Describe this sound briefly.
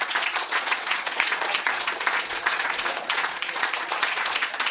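Audience and cast applauding: dense, steady clapping that keeps up without a break.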